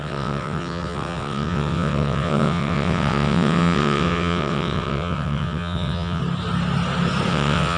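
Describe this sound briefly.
Compressed air hissing from a blow-gun nozzle in spells as the automatic transmission valve body is blown clean.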